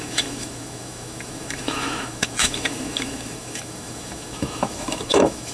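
Small clicks and snaps of plastic as a circuit board is worked free of its plastic housing, with one sharp, loud snap about two and a half seconds in and another near the end.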